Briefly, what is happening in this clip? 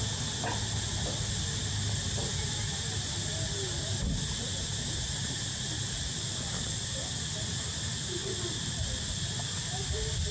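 A few sharp knocks.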